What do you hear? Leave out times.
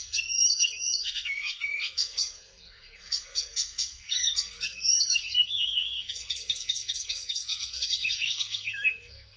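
Icterine warbler singing.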